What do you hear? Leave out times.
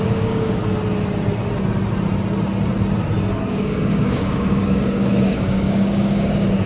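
New Holland tractor's diesel engine running steadily under load, heard from inside the cab, while it pulls a baler across the field.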